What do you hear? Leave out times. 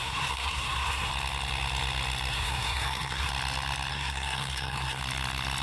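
Farm tractor's diesel engine running steadily.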